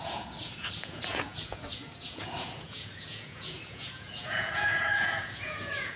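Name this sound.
rooster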